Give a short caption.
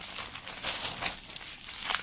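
Crinkling of small plastic bags of diamond painting drills being picked up and handled, in irregular bursts with short pauses.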